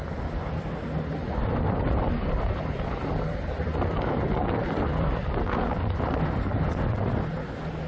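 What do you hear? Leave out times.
Wind buffeting the microphone over a low, steady boat-engine rumble on the harbour.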